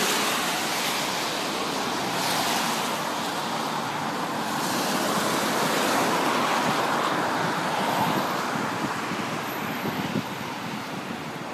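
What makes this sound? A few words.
flooding stream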